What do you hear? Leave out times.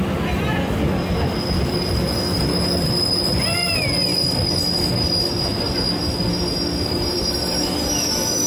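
An MBTA bilevel commuter train rolling past at speed, its wheels squealing high over the rumble of the cars.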